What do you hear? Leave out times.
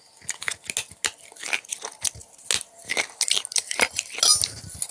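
Crisp crunching and chewing of shards of broken baked-clay pot coated in white cheese, picked up close on a lapel mic. The bites and chews come in bursts with short pauses between them.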